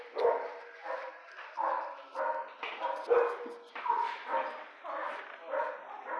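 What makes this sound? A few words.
dog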